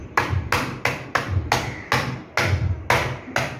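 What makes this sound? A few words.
hand slap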